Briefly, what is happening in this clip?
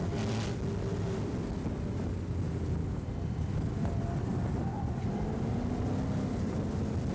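GM 5.3-litre LS V8 (LM7) of a race car at full throttle, with heavy wind rush.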